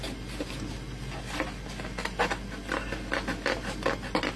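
Small craft scissors snipping through thick, stiff cardstock, finishing a circular cut that the circle cutter did not get all the way through. A series of short, sharp snips starts about one and a half seconds in and comes more often toward the end.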